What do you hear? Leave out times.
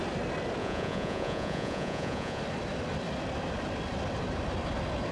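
Freight train cars, tank cars and covered hoppers, rolling past close by: a steady, continuous rumble and rattle of steel wheels on rail.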